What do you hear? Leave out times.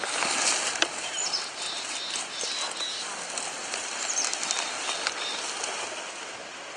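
Rustling and small clicks of a bowhunter's clothing and gear as he creeps through grass and brush, with a few short high bird chirps.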